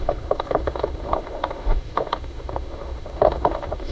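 Wind rumbling on the microphone, with irregular short rustles and flaps.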